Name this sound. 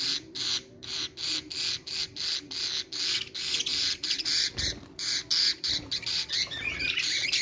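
budgerigar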